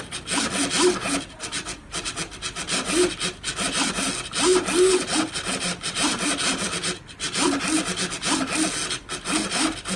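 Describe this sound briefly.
Steel ball rolling and rattling in a clear plastic beam channel, a continuous scraping noise full of small clicks, with short rising and falling whines from the small servo motor that keeps tilting the beam as the PID controller balances the ball.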